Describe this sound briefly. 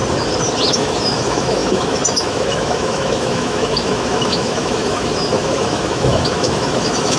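Small birds chirping and twittering: many short, high calls scattered throughout, over a steady low background hum.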